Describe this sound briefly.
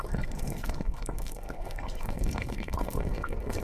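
Toy slime being squished and worked close to the microphone: a continuous wet squelching, full of small pops and crackles.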